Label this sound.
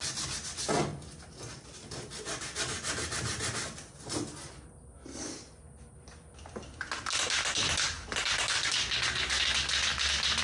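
spray paint can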